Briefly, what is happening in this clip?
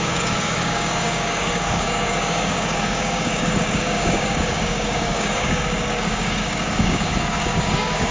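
John Deere 5210 tractor's three-cylinder diesel engine running steadily under load, pulling a rotary tiller through dry soil.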